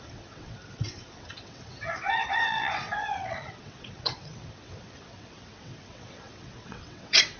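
A rooster crowing once, a single call of about a second and a half starting a little past one and a half seconds in. A few faint clicks, and one sharp knock near the end.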